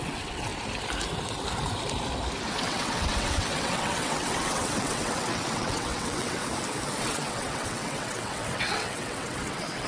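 Water running steadily through a stone-lined channel, an even, continuous flowing sound.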